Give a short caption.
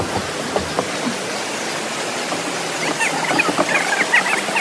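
Outdoor ambience of a steady rush like a stream running under a footbridge.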